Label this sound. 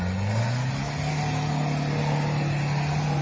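vehicle engine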